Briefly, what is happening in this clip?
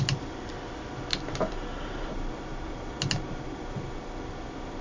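Scattered clicks from a computer keyboard and mouse, a few at a time with short gaps, some in quick pairs.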